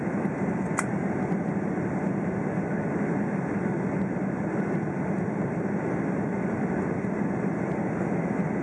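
Steady distant jet rumble of a Boeing 777-300ER's GE90 engines as the airliner climbs away after takeoff, with a single faint click about half a second in.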